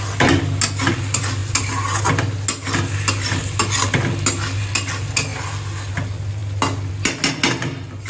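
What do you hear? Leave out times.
Chicken curry sizzling in a steel kadai as its gravy is cooked down, over a steady low hum.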